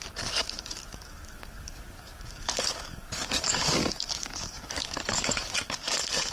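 Cardboard and plastic packaging rustling and crinkling as cables and a coiled microphone cord are lifted and handled in the box, with scattered sharp clicks and knocks.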